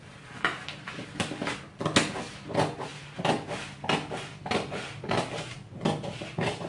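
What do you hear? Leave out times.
Scissors cutting through kraft pattern paper along a curve.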